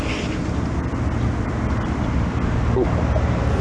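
An engine running steadily in a low, even hum, with a brief pitched squeak-like sound about three seconds in.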